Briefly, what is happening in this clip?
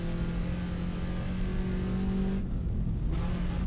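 Dirt-track race car's engine heard from inside the car, running hard with a loud, steady drone.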